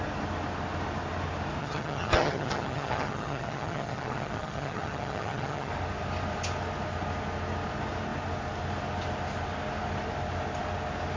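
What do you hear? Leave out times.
Army truck's engine running steadily, with a few sharp knocks over it.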